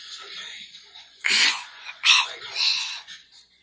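A young child's whispered, breathy vocal sounds: a few short hissy bursts of breath in the second half, with no clear words.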